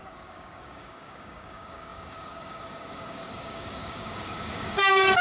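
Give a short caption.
A freight train's horn.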